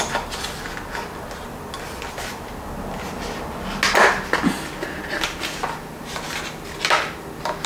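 Scattered small clicks and knocks of a die-cast model spaceship being handled and fitted onto its display stand, the loudest knock about three and a half seconds in.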